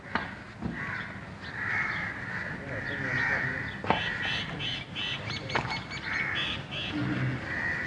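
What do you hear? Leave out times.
Crows cawing repeatedly, a long string of harsh calls, with a few sharp knocks between them.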